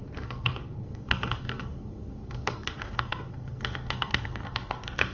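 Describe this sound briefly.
Typing on a computer keyboard.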